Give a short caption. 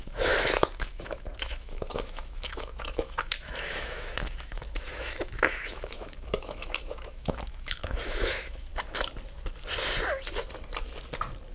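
A person chewing and biting into braised spare ribs, with repeated crunches and clicks as the meat is pulled off the bone.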